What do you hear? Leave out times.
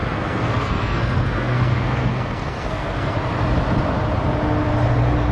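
Steady motor-vehicle noise.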